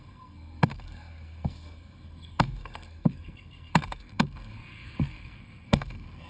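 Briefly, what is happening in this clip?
Adze chopping into the outside of a log dugout canoe hull to hew down a bulge.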